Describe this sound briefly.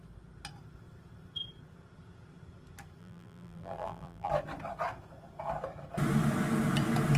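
Metal spoon stirring in a metal saucepan, with a few light clinks against the pot.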